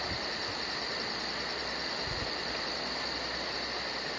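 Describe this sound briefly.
Steady evening chorus of crickets and other insects: a dense, continuous high trilling with a fast-pulsing very high note above it. Now and then there is a soft low thump.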